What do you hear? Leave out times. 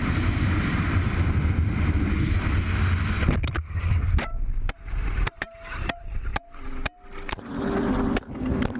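Motorcycle at highway speed with a steady rush of wind noise on a helmet camera, over the engine's hum.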